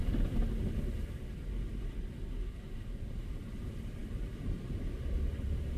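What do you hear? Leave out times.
Car driving on a snowy road.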